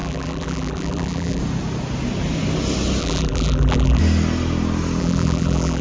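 A motor vehicle's engine passing close by on the street, growing louder to its peak about three and a half seconds in and then easing off, with a hiss of tyres on the road as it goes by.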